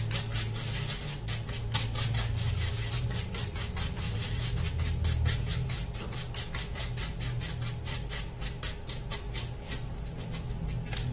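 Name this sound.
paintbrush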